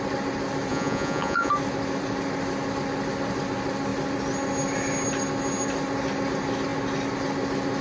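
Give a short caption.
Sri Lanka Railways Class M4 diesel locomotive idling steadily with an even, pitched engine hum while the train stands halted.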